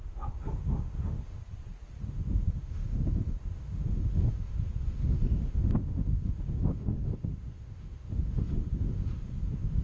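Wind buffeting the microphone: a rough low rumble that swells and fades throughout. A brief high-pitched sound comes about half a second in, and a single sharp click near six seconds.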